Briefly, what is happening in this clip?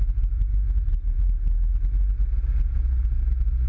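PGO 500i off-road buggy's engine running under way, heard from the open cockpit as a loud, steady, heavy low rumble. The engine note rises and falls a little with the throttle.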